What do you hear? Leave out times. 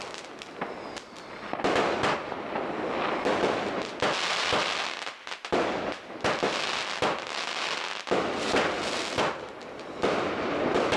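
Klasek Top Edition firework cake firing a long barrage. Many sharp bangs, often in quick pairs or runs, come as shots launch and burst, over a continuous hiss.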